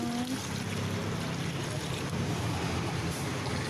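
Rice water being poured from a plastic dipper into a plastic bucket: a steady splashing rush of liquid.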